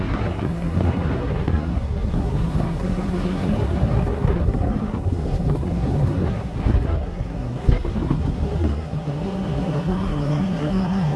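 Multirotor drone's motors and propellers droning steadily, mixed with rough wind buffeting on the microphone. About eight and a half seconds in, the buffeting eases and the steady whine of the motors comes through more clearly.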